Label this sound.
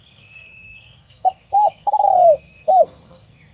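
dove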